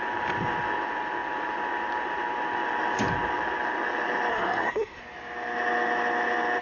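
RadioShack Public Alert radio on AM, hissing with static under a steady whistle. About four and a half seconds in it clicks and changes to a different set of steady whistling tones, and it clicks again near the end as the radio is tuned from one AM station to another.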